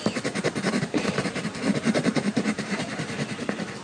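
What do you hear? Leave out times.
Green coloured pencil scratching on paper in rapid, short back-and-forth strokes as a drawing is coloured in, faint.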